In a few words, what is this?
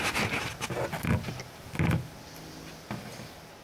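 handling noise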